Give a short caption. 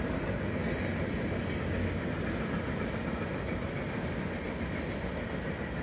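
Covered hopper cars of a freight grain train rolling past on the rails, a steady loud rolling rumble of steel wheels on track.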